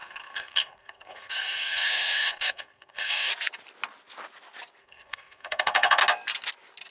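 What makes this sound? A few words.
drill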